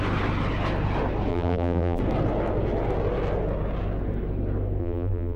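Jet aircraft roar sampled in a trance track: a loud rushing noise that swells and then fades away over the last couple of seconds. A steady low bass drone from the track runs underneath.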